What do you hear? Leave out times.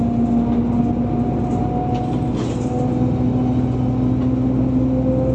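Car driving at speed along an open road: a steady drone of tyre and engine noise, with a hum that creeps slowly upward in pitch.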